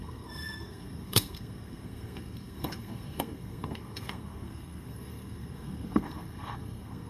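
Spring-loaded desoldering pump firing at a mouse circuit board with a sharp snap about a second in, sucking up molten solder to free a part. A few lighter clicks and taps follow, then another sharp click later on, over a steady low hum.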